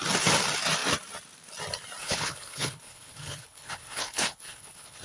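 Bubble wrap and a plastic courier mailer crinkling and rustling as they are handled and pulled apart. A dense rustle in the first second, then scattered crackles.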